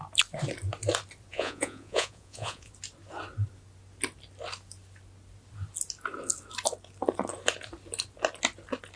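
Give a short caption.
Close-miked eating sounds: chewing a cream-topped fresh strawberry and soft whipped-cream cake, with many small wet mouth clicks and smacks.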